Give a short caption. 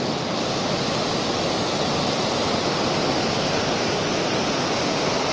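A rain-swollen creek running high in flood: a steady rush of fast water that grows slowly louder.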